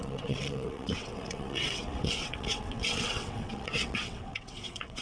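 A hand squeezing and mixing cooked rice in a metal pan, the rice and fingers scraping over the pan's bottom and sides in repeated short rasps.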